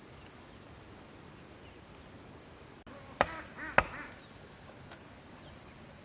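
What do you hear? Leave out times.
Sharp blows of a hand tool striking wood, in uneven bursts of a few strikes with pauses between, over a steady high drone of insects.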